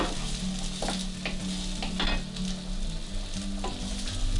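Onions stir-frying in a frying pan: a steady sizzle, with a wooden spoon scraping and stirring through them in several strokes.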